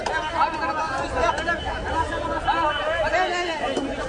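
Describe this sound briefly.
Chatter of several voices talking over one another.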